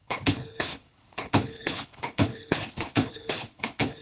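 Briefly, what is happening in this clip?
Videojet DataFlex Plus 6420 thermal transfer overprinter running a test print.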